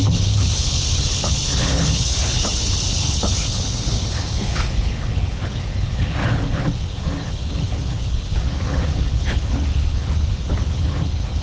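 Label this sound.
insect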